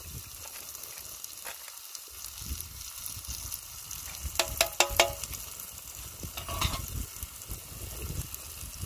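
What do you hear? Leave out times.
Food sizzling in a pan while it is stirred.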